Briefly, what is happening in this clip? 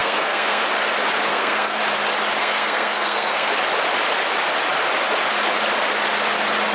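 Shallow river running over a pebble bed: a steady, even rush of water, with a faint high tone coming and going.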